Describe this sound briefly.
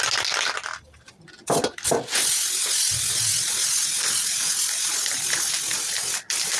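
Aerosol spray paint can hissing in short bursts, with a few sharp clicks in between.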